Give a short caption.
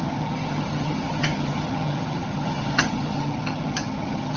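Steady rushing noise of a gas stove burner heating a clay pot of simmering broth, with scattered small pops and clicks.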